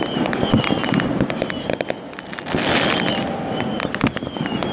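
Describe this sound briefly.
Fireworks going off: a steady run of sharp bangs.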